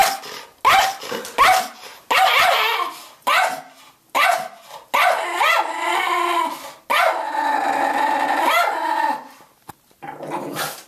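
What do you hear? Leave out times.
A schnauzer growling.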